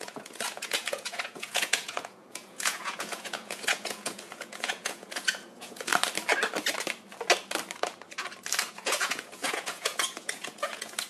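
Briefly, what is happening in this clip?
Latex modelling balloon squeaking and rubbing as it is handled and twisted into bubbles.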